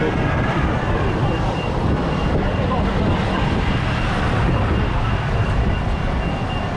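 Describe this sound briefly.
Busy street ambience: passers-by talking, with vehicles running and passing.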